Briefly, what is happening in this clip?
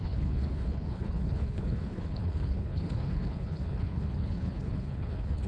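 Box Chevy Caprice driving, its engine and road noise heard inside the cabin as a steady low rumble.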